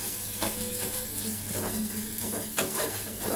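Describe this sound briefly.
A wooden spatula stirs and scrapes a sizzling chicken and mashed-potato filling in a frying pan, with frequent light knocks against the pan.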